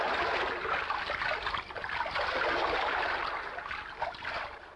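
Sea water splashing and washing as a steady rushing noise, fading away near the end.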